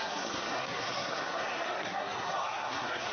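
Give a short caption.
Indoor five-a-side football in play: several voices shouting over one another, with scattered sharp knocks of the ball being kicked and bouncing on a hard floor.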